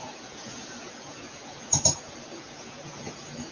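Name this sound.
computer mouse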